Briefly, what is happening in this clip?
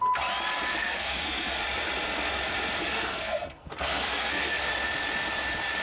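Starter motor cranking a 60-degree V6 with all its spark plugs out, spinning fast and even with no compression to blow water out of the hydrolocked cylinders.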